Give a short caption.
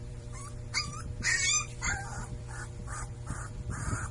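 Husky puppy howling.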